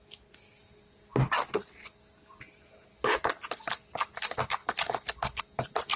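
Foamy slime mixture being stirred in a plastic bowl with a plastic stick: a short squish about one and a half seconds in, then rapid sticky crackling and squelching clicks from about three and a half seconds in.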